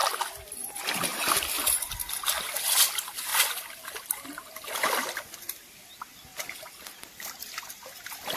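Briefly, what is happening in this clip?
Hands splashing and swishing in shallow pond water while washing cut fish: irregular splashes and trickles, some louder than others, with short quiet gaps between.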